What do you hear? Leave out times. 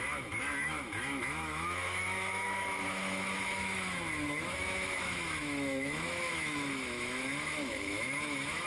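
Kawasaki X2 stand-up jet ski's two-stroke engine running under way, close to the microphone, its pitch swinging up and down repeatedly as the throttle is worked.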